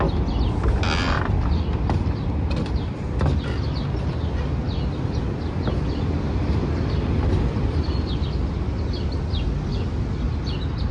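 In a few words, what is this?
footsteps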